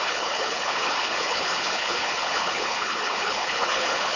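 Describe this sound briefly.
A 40-foot waterfall inside a cave, heard from the bottom of the fall: a loud, steady rush of turbulent water that never breaks or changes.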